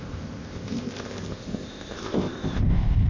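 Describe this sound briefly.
Wind buffeting a camera microphone aboard a boat at sea, over the wash of water.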